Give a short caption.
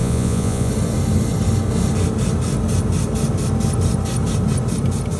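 Gravity-feed airbrush spraying with a steady loud hiss of air.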